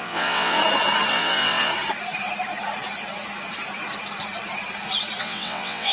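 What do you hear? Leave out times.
Small songbirds chirping.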